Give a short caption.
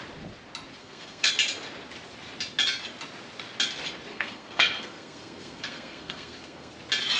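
Steel wire cable wound by hand around a steel bar, clinking and scraping against the metal in irregular short scrapes and clicks, with some light metallic ringing.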